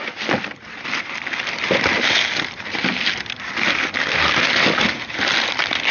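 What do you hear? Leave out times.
Cardboard packaging and plastic wrap rustling and crinkling as a new clutch kit is unpacked by hand, with many small knocks and clicks of handling.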